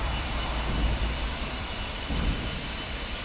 Vallbona d'Anoia, Barcelona, Spain - 2014-04-17 Calafou, outdoors
An outdoor take of sound from the Eco-Industrial, Post-Capitalist colony of Calafou.